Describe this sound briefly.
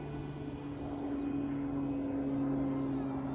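Radio-controlled Me-262 Schwalbe scale model flying overhead.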